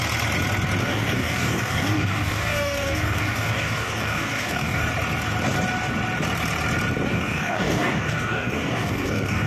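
Mahindra Arjun 555 tractor's 50 hp diesel engine running steadily under heavy load while it hauls a fully loaded soil trolley.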